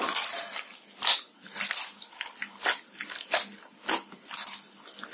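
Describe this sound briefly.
Sticky slime mixed with glitter and small beads being squeezed and kneaded by hand.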